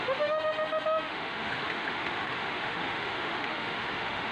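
Steady rain falling, an even hiss with a few faint drip ticks. About half a second in, a short run of about six quick calls at one steady pitch.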